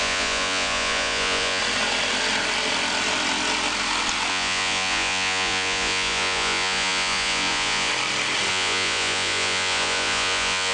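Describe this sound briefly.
Jigsaw running steadily as it cuts a curve through 18 mm chipboard, an even motor drone with a strong hiss.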